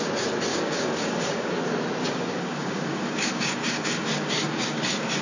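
Aerosol spray can of Samurai Paint 1701 sparkling silver hissing in quick short bursts, about four or five a second, with a steadier spray in the middle. The paint is flicked on in light passes for a thin sparkle coat over a silver base.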